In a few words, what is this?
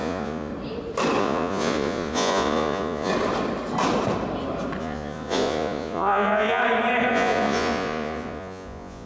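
tennis ball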